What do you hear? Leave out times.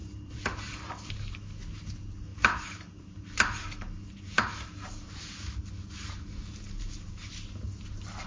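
Kitchen knife slicing button mushrooms on a bamboo cutting board.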